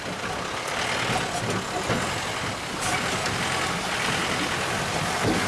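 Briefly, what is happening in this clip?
Off-road jeep driving over a rough, rocky track, heard from inside the cabin: the engine runs under a steady noise of tyres and road, with repeated clunks and rattles from the body.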